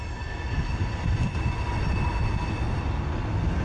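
Mixed freight train cars rolling through a curve with a low rumble that grows louder. A steady high-pitched squeal from the wheels on the curved track sits over the rumble.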